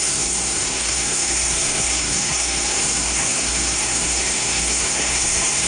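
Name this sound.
noise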